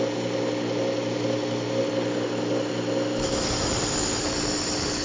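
Work Sharp Ken Onion Edition belt sharpener with the Blade Grinding Attachment running with a steady motor whine. About three and a half seconds in, the paring knife's edge meets the abrasive belt and a loud, high hiss of steel being ground sets in: the knife is being sharpened after its broken tip was reground.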